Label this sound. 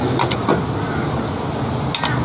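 ratchet wrench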